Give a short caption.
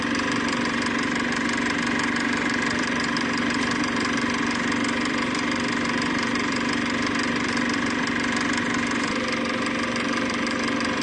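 A steady machine running noise with a constant hum, unchanging in loudness.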